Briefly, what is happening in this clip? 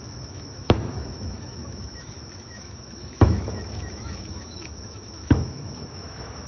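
Fireworks shells bursting at a distance.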